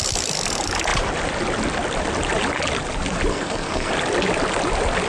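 Water lapping softly, with a few faint clicks scattered through it.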